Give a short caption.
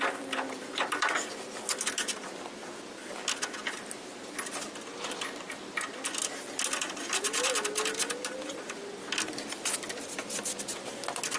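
Metal parts clinking as a wheel hub is fitted onto an axle spindle.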